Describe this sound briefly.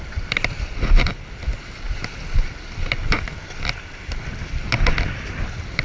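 Footsteps and knocks on the stone blocks of a lake breakwall, with waves lapping and splashing against the rocks and wind rumbling on the microphone.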